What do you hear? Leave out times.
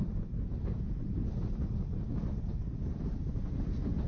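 Loud, steady wind rumble buffeting the microphone, heaviest in the low end, with no distinct engine note standing out.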